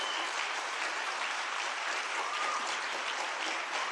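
Audience applauding steadily, breaking in mid-sentence in approval of the speaker's point.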